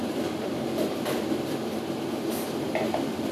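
A few scattered popcorn kernels popping, muffled, inside a covered stainless-steel pot on a gas hob, over a steady rushing noise.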